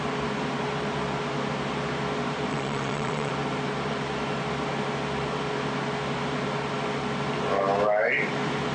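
Steady room tone: a low hum and even hiss, with one short voiced sound, rising in pitch, about seven and a half seconds in.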